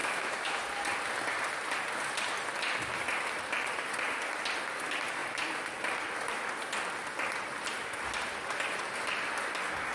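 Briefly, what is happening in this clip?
Audience applauding, many hands clapping in a steady, dense patter that holds at an even level throughout.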